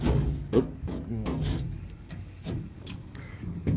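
A few light knocks and rubbing or scraping sounds, at an uneven pace, with a brief mumble of voice.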